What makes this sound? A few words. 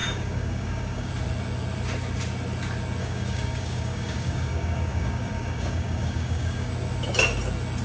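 kitchen hum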